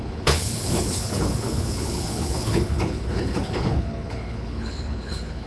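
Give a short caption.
Hankyu train's sliding passenger doors closing.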